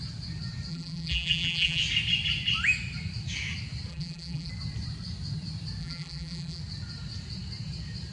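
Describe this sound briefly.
Forest ambience: a steady, high insect drone throughout.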